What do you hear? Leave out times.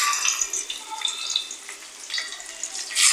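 Besan-coated arvi (taro) leaf pieces shallow-frying in hot mustard oil in a wok.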